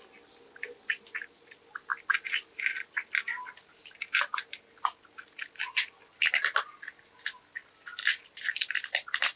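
Cats chewing dry kibble: quick, irregular crunches in clusters, with the loudest bunches about two-thirds of the way through and again near the end before they stop.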